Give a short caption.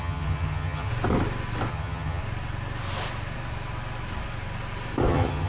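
2015 Chevrolet Cruze's four-cylinder engine idling with a steady low hum.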